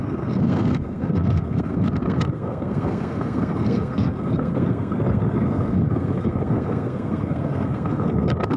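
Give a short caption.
Wind rushing over the microphone of a moving motorcycle.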